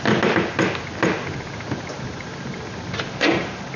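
Handling knocks as a smartphone is turned over and picked up on a work mat: a quick run of about five light taps and clacks in the first second or so, then one more about three and a half seconds in.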